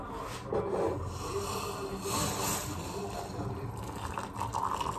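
Hot water poured into a ceramic mug, the stream growing louder from about four seconds in. A knock comes about a second in.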